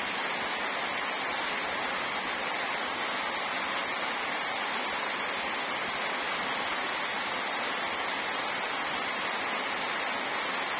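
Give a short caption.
Heavy rain pouring steadily onto waterlogged ground and puddles, a dense, even hiss that does not let up.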